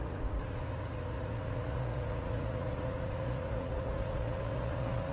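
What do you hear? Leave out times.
Toyota 86's flat-four engine under way.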